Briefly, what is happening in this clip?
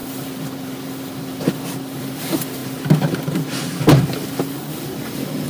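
Car interior with a steady low hum.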